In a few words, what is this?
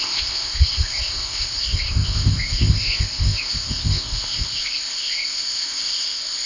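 insects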